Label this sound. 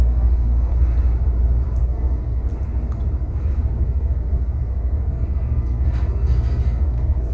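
elevator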